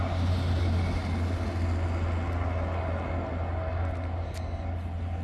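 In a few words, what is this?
road traffic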